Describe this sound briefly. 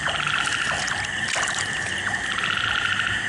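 Night outdoor chorus.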